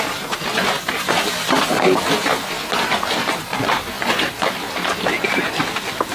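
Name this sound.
ticking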